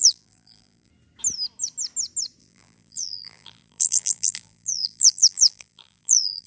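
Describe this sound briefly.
Kolibri daun sunbird calling: quick runs of three to five high, thin, falling chirps, repeated again and again with short gaps.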